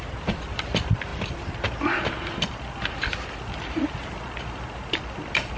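Metal tines of a hand garden tool scraping and knocking through clumpy, manure-like compost, breaking up the lumps: irregular soft scrapes and clicks, roughly one or two a second.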